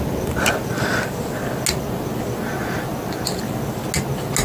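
Mostly quiet, with a few sharp clicks and taps from a hand tool and carburetor parts being handled: one a little under two seconds in and two close together near the end.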